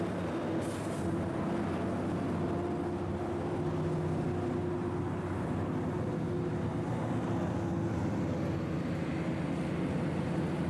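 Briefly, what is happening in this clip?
Heavy diesel trucks with trailers driving past one after another while climbing the grade, their engines pulling under load with a steady drone over the rumble of tyres.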